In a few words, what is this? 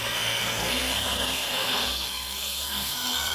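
angle grinder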